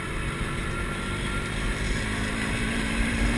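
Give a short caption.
Motorcycle engine running while riding, heard from the handlebars with wind rushing over the microphone; the engine note climbs in pitch several times as it speeds up.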